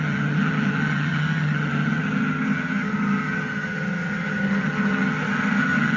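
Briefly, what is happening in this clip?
Motorcycle engine running under way at road speed, its pitch swinging up and down as the throttle opens and closes, with a few sudden drops in pitch.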